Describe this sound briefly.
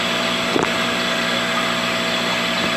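Aquarium pump running with a steady hum and hiss, broken by a few scattered sharp clicks.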